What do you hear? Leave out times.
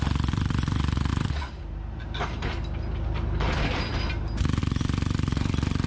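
Bobcat E26 mini excavator with a hydraulic breaker hammering on rock over the running engine.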